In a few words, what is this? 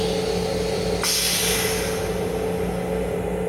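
toilet flush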